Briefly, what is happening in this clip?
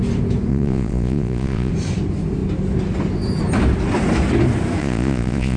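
Electric tram running and drawing up to a stop, heard from inside the car.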